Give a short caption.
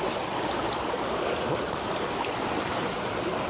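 River water running over rocks: a steady rush of current through a shallow riffle.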